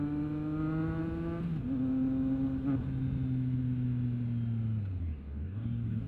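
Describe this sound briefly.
Triumph Trident 660's inline three-cylinder engine through an aftermarket Orion exhaust, cruising at low revs.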